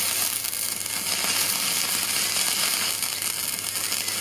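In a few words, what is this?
welding arc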